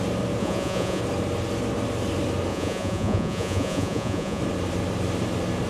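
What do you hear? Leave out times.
Motorboat engine running steadily at speed: a low, even hum under a constant rush of water and air noise.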